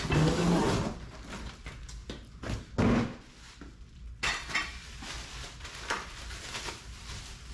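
Cardboard box rustling and scraping as a long steel pallet buster pry bar is pulled out of it, with metal clanks and knocks and one loud thump about two and a half seconds in.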